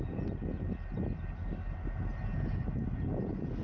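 CSX diesel-electric locomotives rumbling as they creep forward at low speed on a switching move: a steady low engine drone without sharp knocks or a horn.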